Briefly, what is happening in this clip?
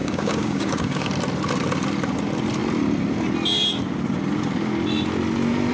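1992 Yamaha RX100's 98 cc two-stroke single-cylinder engine running as the bike rides off at low speed.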